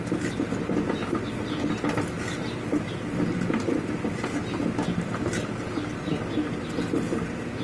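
Microwave oven running with a steady hum while floppy disks burn inside it, the burning plastic giving irregular crackles and pops throughout.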